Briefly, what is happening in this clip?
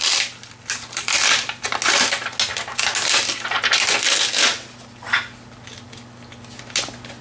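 Clear plastic stamp sheet crinkling as a clear stamp is peeled off its backing and handled.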